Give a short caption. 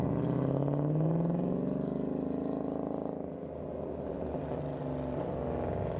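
Car engines accelerating and revving as they drive past, the engine pitch climbing and dropping again several times.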